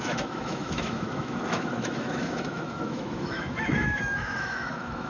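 A rooster crows once in the background, a held call about three seconds in, over a steady low hum. A few light clinks come early as a glass baking dish is slid off a smoker rack.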